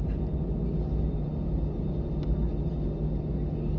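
Airliner cabin noise inside an Airbus A320: a steady, low rumble of the jet engines and airflow with a constant hum through it.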